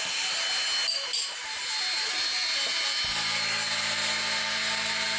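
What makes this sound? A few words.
heat gun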